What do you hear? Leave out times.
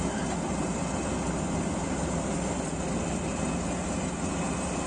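Mini combine harvester running steadily in the field.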